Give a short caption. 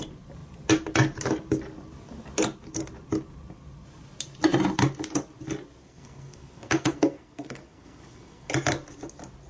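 Plastic building blocks and marble-run chute pieces being handled and pressed together by hand: scattered short clicks and clacks.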